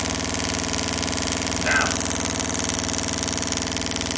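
HEI distributor ignition test rig running at a raised speed, its spark plugs firing in a rapid, even ticking that holds steady throughout. A brief higher sound cuts in about two seconds in.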